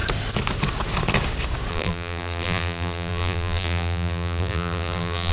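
Small clicks and taps of a plastic blade fuse being handled and set down on a pair of metal pliers, with one sharp click a little over one and a half seconds in.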